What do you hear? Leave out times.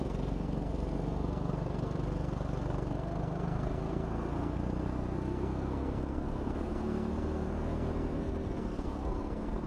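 Small go-kart engines running loud and steady, their pitch rising and falling as the throttle opens and closes.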